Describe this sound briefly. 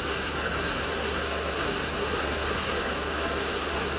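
Small electric pressure washer running steadily: a constant motor-and-pump hum under the hiss of the water jet spraying onto a concrete floor. It is pumping through a homemade high-pressure line made from ordinary garden hose.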